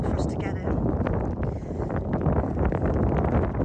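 Wind buffeting the microphone, a steady low rumble throughout, with a brief high-pitched trill in the first second.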